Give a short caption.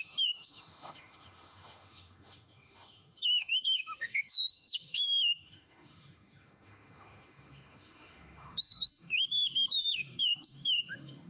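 Oriental magpie-robin (kacer) singing.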